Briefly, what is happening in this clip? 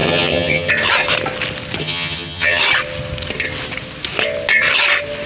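Fried yam pieces tipped into bubbling sugar syrup in an iron wok and stirred through it with a metal spatula, which knocks and scrapes against the wok in a few separate strokes over a light sizzle. This is the syrup-coating stage of candied (pulled-sugar) yam.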